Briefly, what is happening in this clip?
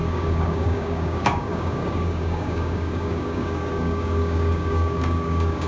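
Detachable gondola lift's top station running: a steady mechanical hum and whine from the station machinery as cabins move through.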